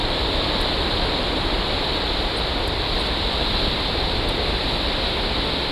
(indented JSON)
{
  "title": "橋仔村, Beigan Township - sound of the waves",
  "date": "2014-10-13 16:38:00",
  "description": "Sound of the waves",
  "latitude": "26.23",
  "longitude": "119.99",
  "altitude": "182",
  "timezone": "Asia/Taipei"
}